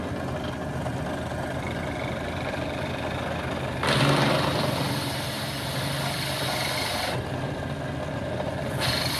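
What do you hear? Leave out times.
Benchtop drill press motor running steadily while its drill bit bores into a mother-of-pearl pen blank.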